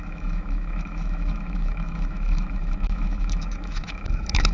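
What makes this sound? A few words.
wind noise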